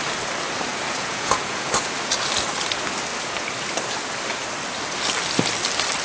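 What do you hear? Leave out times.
Steady rain falling, an even hiss with scattered drip ticks.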